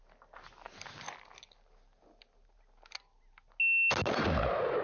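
A shot timer's short high beep, then an AR-15-style rifle firing two shots about a second apart, each with a long echoing tail: the start signal of a timed five-shot drill and its first rounds. Before the beep there is only faint shuffling.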